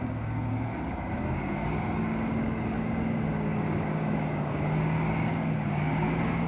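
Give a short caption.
Ural-4320 6x6 logging truck's diesel engine working hard under a full load of logs in deep mud. The engine pitch climbs, holds.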